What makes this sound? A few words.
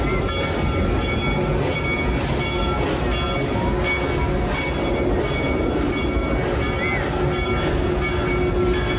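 pendulum ride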